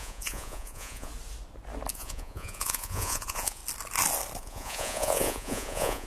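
Potato crisps being bitten and chewed close to a clip-on microphone: sharp crunches, then rapid crunchy chewing in the second half.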